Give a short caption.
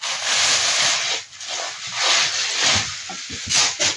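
Crisp organza silk saree fabric rustling as it is handled and spread out.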